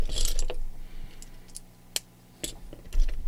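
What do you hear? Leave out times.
Small plastic Lego pieces clicking and snapping together in the hands, with sharp clicks scattered throughout and a few longer clatters of loose plates being pushed through a pile.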